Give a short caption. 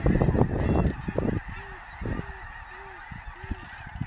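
A large flock of snow geese in flight, a dense chorus of many birds honking at once without a break.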